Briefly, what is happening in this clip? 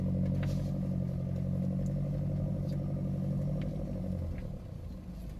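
Off-road 4x4's engine running, heard from inside the cab while driving a rutted dirt track.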